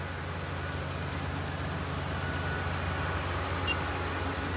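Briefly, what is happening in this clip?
Kubota ER448 four-row combine harvester running steadily.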